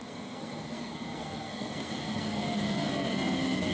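London Northwestern Class 350 Desiro electric multiple unit approaching on the platform line, growing steadily louder. High steady whining tones and a lower hum build up as it draws alongside near the end.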